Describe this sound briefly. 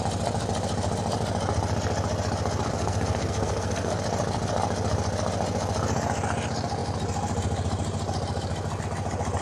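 BMW R90/6 air-cooled flat-twin pushrod engine running at idle with one rocker cover off and its valvetrain exposed. The owner hears a tick, tick, tick on this cylinder that the other side does not have: top-end noise left after a recent top-end refresh.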